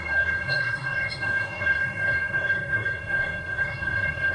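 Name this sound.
crossing bell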